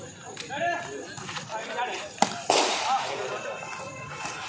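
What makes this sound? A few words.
volleyball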